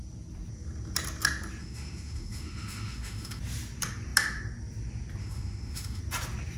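A table lamp's switch clicking as the lamp is turned off, among a few other short sharp clicks, over a low steady hum.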